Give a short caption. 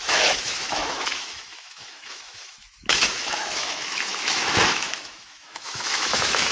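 Machete chopping into a banana plant and slashing through its dry leaves: a series of hacks with crackling, rustling leaf noise between them.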